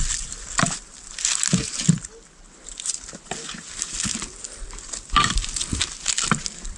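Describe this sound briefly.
A few separate knocks and scuffs at uneven intervals.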